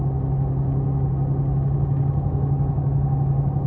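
Tour bus engine and road noise heard from inside the cabin: a steady low drone with a constant hum.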